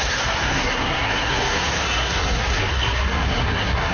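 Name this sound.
ambient noise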